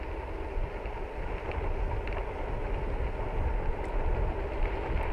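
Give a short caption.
Wind buffeting the microphone over tyres rolling and rattling on a dirt and gravel road.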